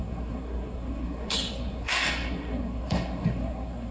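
A few sharp clicks and taps of makeup containers being handled as the moisturizer is picked up and opened, the loudest about two seconds in, over quiet room tone.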